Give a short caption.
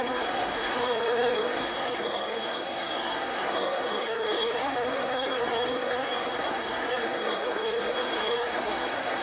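Corded upright vacuum cleaner running on carpet: a steady motor sound holding one pitch, swelling slightly in level as it is pushed back and forth.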